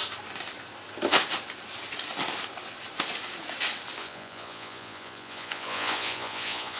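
Styrofoam packing peanuts rustling and squeaking as a baby grabs and stirs them in a cardboard box, in irregular short scrunches, loudest about one and a half seconds in.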